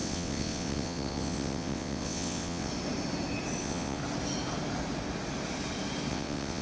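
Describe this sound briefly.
Double-deck passenger train rolling slowly through the station, with a steady rumble of wheels on rail. Faint high-pitched wheel squeal comes and goes over it.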